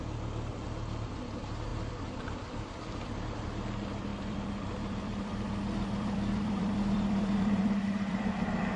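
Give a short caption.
2000 Volvo V70 XC's five-cylinder engine pulling under acceleration, a low steady hum.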